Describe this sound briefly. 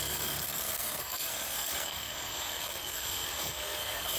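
VARSK VAR-910 20V cordless pressure washer running: its battery-powered pump whines steadily while the jet hisses against a car wheel, tyre and wet asphalt.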